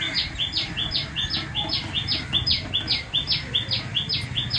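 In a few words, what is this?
bird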